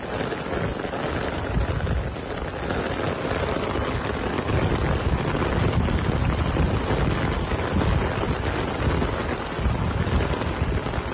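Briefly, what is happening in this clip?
Heavy rain pouring onto a paved street and puddles: a steady, dense hiss of drops splashing.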